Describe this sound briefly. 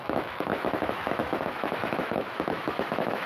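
Daylight fireworks going off in rapid succession: a dense, unbroken crackle of many small bangs.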